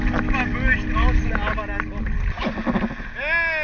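A person's voice calling out in drawn-out sounds without clear words, over an even noise of wind and water. The last call, near the end, is the longest.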